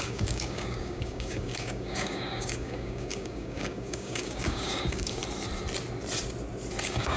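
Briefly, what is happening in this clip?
Trading cards being handled at a table: soft sliding and shuffling with a few sharp taps as cards are set down.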